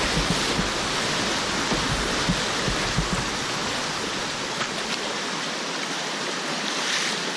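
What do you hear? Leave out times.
Whitewater rapids rushing loudly around a kayak, a steady river noise with low buffeting on the camera microphone at times.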